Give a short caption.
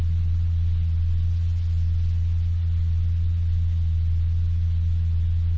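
Loud, steady low electrical mains hum from the sound system, with several even overtones.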